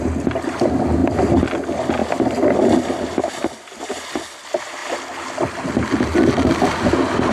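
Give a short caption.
Water slapping and knocking against a fishing kayak's hull in uneven pulses.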